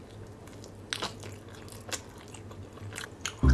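Close chewing of a bite of pizza topped with brown sugar tapioca pearls, with a few brief soft crunches from the crust. A louder pitched sound comes in near the end.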